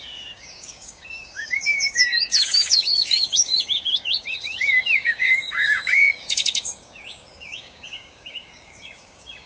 I spent the night in my van in this lay-by whilst out for a 3 day recording trip. I was woken by the birds around 4am so put my mic outside on a stand and lay back whilst the birds sang. Pearl MS-8 on a stand. Sound Devices MixPre 10T